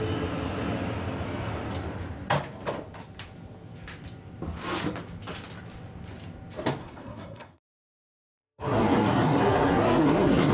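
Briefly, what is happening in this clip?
Small objects such as car keys, wired earphones and sunglasses picked up one by one off a hard tabletop, giving scattered clicks, clinks and knocks.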